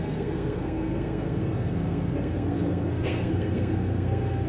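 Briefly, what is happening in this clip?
Mercedes-Benz O530 Citaro city bus's diesel engine idling steadily while the bus stands at the stop.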